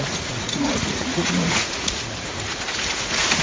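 Low, indistinct voices murmuring in short bits, over rustling of brush and rope as someone pushes through undergrowth, with one sharp click about one and a half seconds in.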